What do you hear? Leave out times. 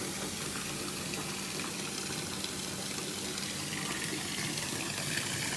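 Tap water running steadily into a bathtub, where a pink bath bomb is dissolving.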